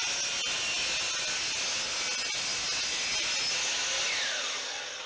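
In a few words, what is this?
miter saw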